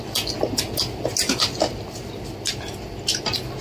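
Eating sounds of chicken curry and rice eaten by hand: wet chewing and lip smacks at irregular intervals, most of them in the first two seconds.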